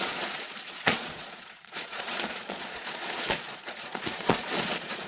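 Plastic mailing bag crinkling and rustling as it is handled and opened, with a few sharp crackles.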